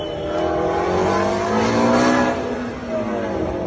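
Sports car engine revving, its pitch climbing to a peak about two seconds in and then falling away.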